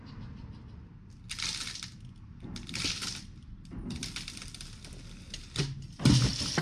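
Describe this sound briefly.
Sycamore spar's hinge wood cracking and splitting in several bursts as the trunk tips over.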